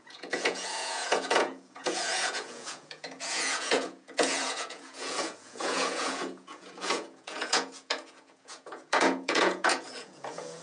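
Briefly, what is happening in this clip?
Wood being rubbed and scraped by hand in a long run of short, irregular strokes.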